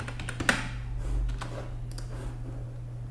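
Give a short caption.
Computer keyboard keys tapped and a mouse clicked at irregular intervals, over a steady low hum.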